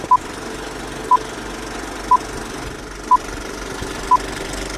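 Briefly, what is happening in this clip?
Old film projector running with a steady clatter and hum.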